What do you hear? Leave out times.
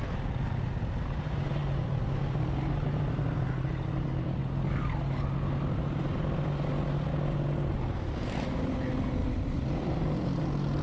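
Small motorcycle engine running at riding speed, a steady hum that shifts a little in pitch as it slows and picks up again, under continuous wind and road noise.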